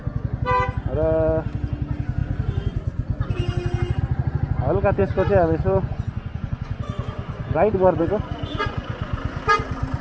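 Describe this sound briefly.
Royal Enfield Bullet's single-cylinder engine running at low speed as the motorcycle crawls through slow street traffic, a steady low beat throughout, with people's voices over it at times.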